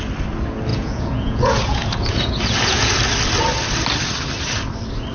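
Baitcasting reel whirring as line is reeled in for about three seconds, over a steady low wind rumble, with a couple of sharp clicks and a faint bird chirp.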